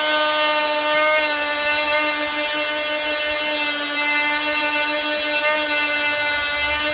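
Wesco oscillating multi-tool running steadily against a hand-held wooden bird carving, shaping the wood with a high, even whine. Its pitch wavers slightly now and then as it bears on the wood.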